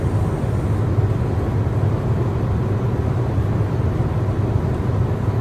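A steady low hum with an even hiss underneath, holding constant with no distinct events.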